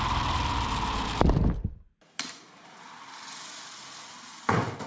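Lego Technic pullback motor of the 42138 Mustang Shelby GT500 whirring as the car rolls across a tile floor, its pitch dropping slightly, ending in a sharp knock about one and a half seconds in. After a short break there is a quieter steady noise and a short loud sound near the end.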